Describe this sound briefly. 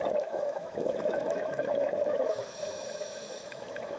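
A scuba diver's regulator breathing underwater: long rushing, gurgling streams of exhaled bubbles, broken by a few short hissing inhalations.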